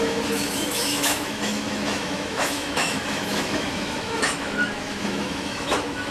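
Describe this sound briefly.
Freight covered hopper cars of a grain train rolling past: a steady rumble of steel wheels on rail, with irregular clicks as wheels cross rail joints and a steady low tone running under it.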